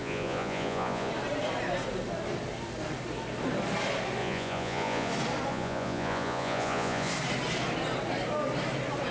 Cl., Medellín, Antioquia, Colombia - Zona de comida ingeniería
Zona de comidas ingeniería Universidad de Medellín, día soleado, hora de almuerzo.
Coordenadas: LN 6°13'48 LO 75°36'42
Dirección: Universidad de Medellín - Zona de comida Ingeniería
Sonido tónico: Conversaciones, pasos
Señal sonora: ruidos de sillas y platos
Grabado con micrófono MS
Ambiente grabado por: Tatiana Flórez Ríos - Tatiana Martinez Ospino - Vanessa Zapata Zapata